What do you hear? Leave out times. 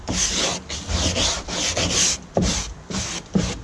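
A stiff kitchen brush scrubbing a boat seat's stained plastic upholstery, working a Bar Keepers Friend and bleach paste into the pores.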